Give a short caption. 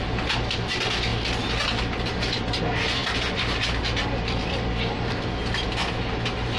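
Long latex modelling balloons squeaking and rubbing against each other in fits as they are twisted together into a balloon hat.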